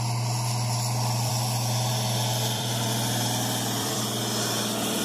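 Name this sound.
tractor engine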